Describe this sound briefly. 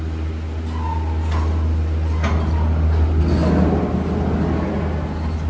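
Chairlift terminal machinery running with a steady low hum as chairs swing around the bullwheel.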